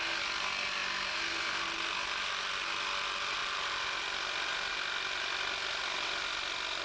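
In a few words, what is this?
jigsaw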